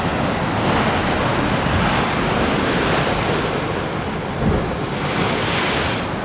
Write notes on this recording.
water crashing into rocks at the Playa de Benijo (sony d50)